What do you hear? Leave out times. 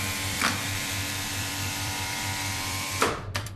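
Relays and contactors of a 1985 Thyssen hydraulic elevator relay controller clicking over a steady electrical hum and hiss while the lift runs.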